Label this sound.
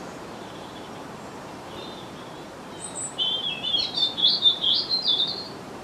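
bird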